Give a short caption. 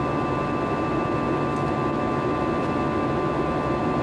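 Steady cabin noise of an Airbus A321-211 in climb, heard from a window seat by the wing: its CFM56-5B turbofan engines run with an even rush of air and a few steady whining tones, unchanging throughout.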